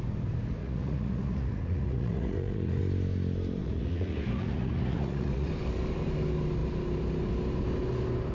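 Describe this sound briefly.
Small motor scooter engine running as it rides along, with continuous road rumble.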